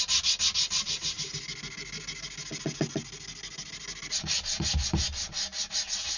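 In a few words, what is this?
sharpening block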